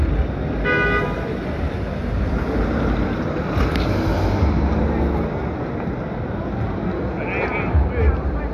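City street traffic with a steady low rumble, and a short car horn toot about half a second in.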